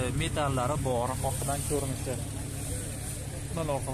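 People's voices talking during roughly the first half, over a steady low hum.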